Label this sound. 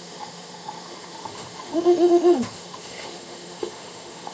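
water tap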